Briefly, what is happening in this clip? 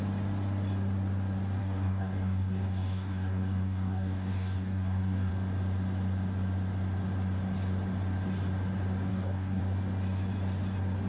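1943 GE 80-ton diesel-electric switcher under way, its diesel engine droning steadily.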